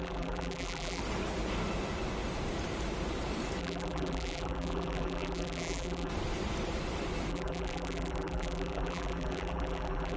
Soundscapes > Nature
Ambisonics Field Recording converted to Binaural. Information about Microphone and Recording Location in the title.